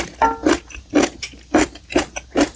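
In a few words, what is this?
chewing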